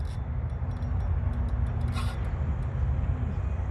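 Steady low wind rumble on the microphone, with two short rasping bursts from a spinning reel's drag giving line to a large hooked fish: one at the start and one about two seconds in.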